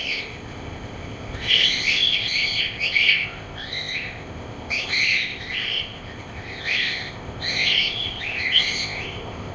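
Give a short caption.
Cockatiels chirping.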